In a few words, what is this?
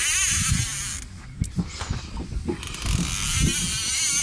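fishing reel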